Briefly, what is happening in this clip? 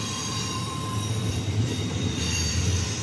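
Double-stack intermodal well cars rolling past: a steady rumble of steel wheels on the rails.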